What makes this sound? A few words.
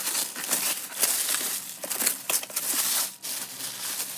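tissue paper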